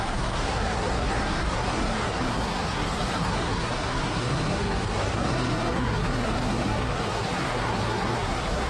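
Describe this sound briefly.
Gusty wind buffeting the microphone.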